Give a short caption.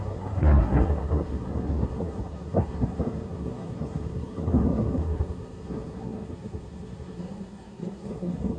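Thunderstorm: low rolling thunder over rain.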